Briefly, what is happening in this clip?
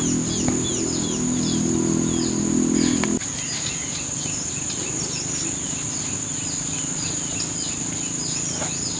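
Outdoor insect ambience.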